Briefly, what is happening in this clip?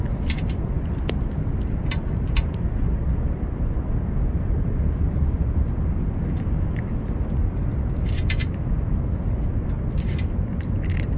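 A cat chewing and crunching small pieces of food from a metal tray, in short irregular clusters, over a steady low background rumble.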